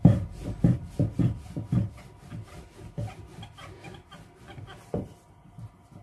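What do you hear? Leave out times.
Wooden rolling pin rolling out a round of roti dough on a wooden countertop.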